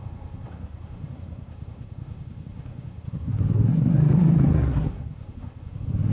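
Motorcycle engine running at low revs, then revving up and dropping back about halfway through before settling into a steady run.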